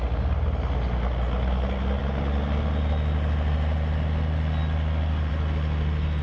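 Large farm tractor's diesel engine running loud and steady, a deep drone that rises slightly in pitch about two seconds in.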